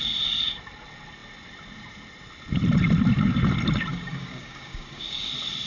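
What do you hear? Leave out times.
Scuba diver breathing on an open-circuit regulator: a hissing inhale through the regulator.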